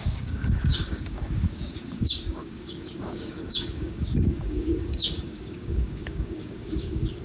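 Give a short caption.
Small birds chirping outdoors.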